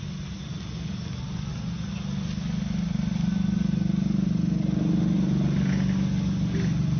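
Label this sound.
engine drone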